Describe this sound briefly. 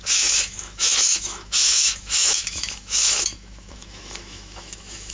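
A metal fork scraping and clinking on a plate as the last noodles and sauce are gathered up, in short bursts with chewing between. A steady low hum runs underneath.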